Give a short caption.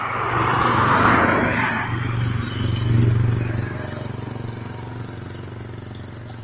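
A motor vehicle passing close by.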